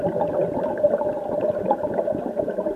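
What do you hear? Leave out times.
Underwater sound in a swimming pool.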